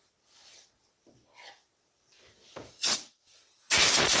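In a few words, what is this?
spray nozzle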